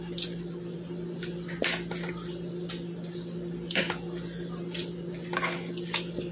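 Metal kitchen tongs clicking against a bowl and on raw chicken pieces as they are picked up and moved, with soft wet squelches. The clicks come singly, about one a second, the sharpest ones about one and a half and four seconds in.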